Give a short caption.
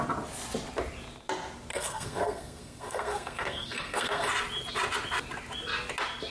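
Long screwdriver and plastic connector scraping, rubbing and clicking against the inside of a welder's housing and its wiring as the connector is pushed through into place: irregular scrapes and light knocks.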